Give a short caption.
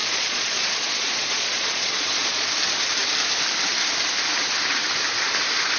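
A small waterfall spilling over rock into a shallow pool: a steady, even rush of splashing water.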